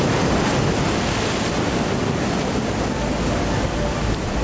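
Loud, steady rush of fast-flowing floodwater, with wind buffeting the microphone.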